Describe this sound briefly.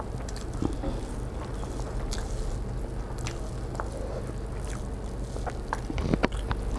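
A person eating ghugni muri, spicy yellow pea curry with puffed rice, by hand: chewing and small scattered mouth and finger clicks as the mix is worked on a steel plate.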